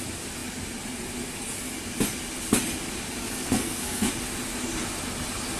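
Railway carriage wheels clicking over rail joints as a train rolls slowly, in two pairs of sharp clicks about half a second apart, over a steady low rumble and hum.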